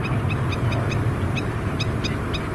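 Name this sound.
bird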